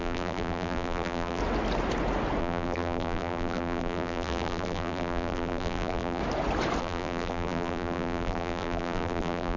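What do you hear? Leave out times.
Water lapping and trickling against a boat hull: a steady, faint wash with a few small clicks.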